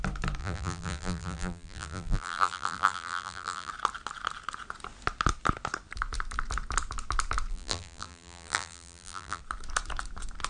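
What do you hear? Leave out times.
Wooden stirring stick working black dye powder into clear glue in a plastic tub: a dense run of quick clicks and scrapes against the tub's sides and bottom.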